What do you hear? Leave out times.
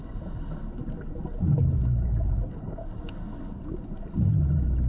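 Underwater sound of a scuba diver breathing through a regulator.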